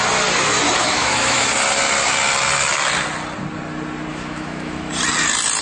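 Cordless drill/driver running against a concrete wall, driving blue-headed concrete screws to anchor a steel strut base plate. A long run builds for about three seconds, then two short bursts come near the end.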